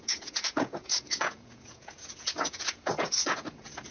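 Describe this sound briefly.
Irregular light clicks and clacks of a cheap steel bar clamp being handled, its moving jaw slid and rattled along the metal guide bar.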